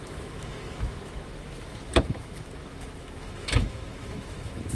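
Two sharp knocks about a second and a half apart over a steady low rumble.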